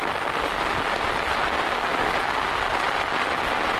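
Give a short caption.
Steady rain falling, pattering on an umbrella held overhead.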